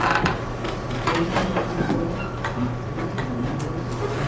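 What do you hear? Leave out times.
Computer mouse and keyboard clicking at irregular intervals.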